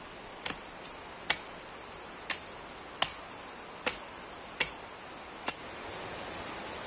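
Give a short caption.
Hatchet chopping at the base of a small dead conifer sapling.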